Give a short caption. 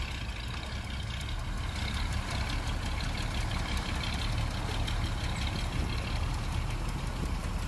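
Diesel engines of dump trucks and a Caterpillar excavator running steadily.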